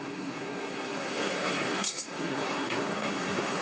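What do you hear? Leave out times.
Farrier's steel hand tools working the nails of a freshly fitted horseshoe.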